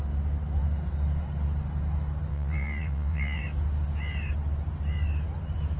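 A crow cawing four times, a little under a second apart, starting about halfway through, over the steady low rumble of a taxiing jet airliner's engines.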